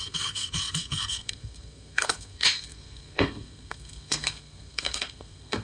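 Posca paint-marker tip scrubbing on a surfboard in quick back-and-forth strokes for about a second and a half, about five strokes a second. Then come several separate sharp clicks and taps from the pens being handled, the loudest near the middle.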